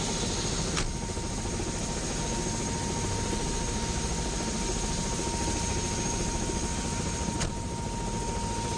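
Helicopter engine and rotor running on the ground before lift-off, heard from inside the cockpit: a loud, steady drone with a constant whine over it. Two faint clicks, about half a second in and near the end.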